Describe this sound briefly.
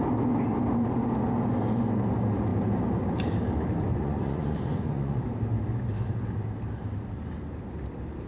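Car engine and tyre noise heard from inside the cabin while driving, steady.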